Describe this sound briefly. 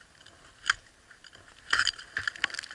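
Ice axe picks and crampon points striking and scraping on a frozen waterfall, with metal climbing gear clinking. The ice is so hard in the minus 19 °C cold that the axes barely bite. The strikes come as many scattered sharp knocks.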